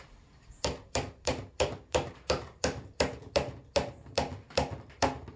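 Claw hammer driving a nail into an unfinished pine beehive box: a quick, even run of about fifteen blows, three to four a second, starting about half a second in and stopping about a second before the end.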